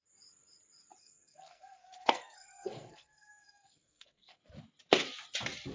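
A rooster crowing over a high, thin steady tone, with a sharp click about two seconds in. Near the end come knocks and thuds as a refrigerator door is grabbed and opened.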